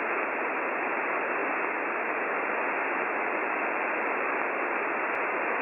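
Steady shortwave receiver static heard through a WebSDR, an even hiss cut off above the voice band, with no buzzer tone on it: the UVB-76 'Buzzer' frequency with the station silent.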